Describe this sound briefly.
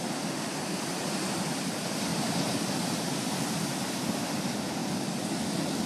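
Ocean surf washing steadily, with wind buffeting the microphone in occasional gusts.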